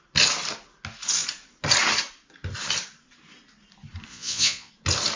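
A tool scraping in about seven short strokes of half a second each, with a pause of about a second midway and a couple of faint knocks near the end.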